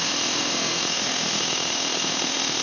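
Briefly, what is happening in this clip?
Pneumatic rivet hammer driving a red-hot steel rivet into a Ford Model A frame crossmember, hammering loud and without a break.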